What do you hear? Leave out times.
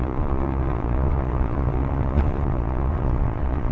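Steady road noise of a car cruising at highway speed, engine and tyre rumble heard inside the cabin.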